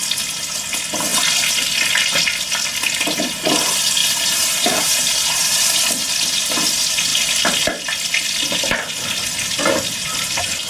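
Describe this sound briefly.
Food sizzling and bubbling in a hot cooking pan, with a utensil stirring and knocking against it now and then.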